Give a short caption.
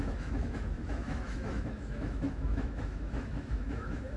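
Caboose rolling along the track as it is shoved by a locomotive: a steady rumble of steel wheels running on the rails.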